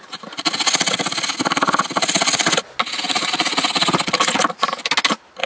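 Steel wood chisel paring and scraping out a mortise in a Rimu rifle stock, in two long runs of rapid scraping strokes broken by a short pause about two and a half seconds in.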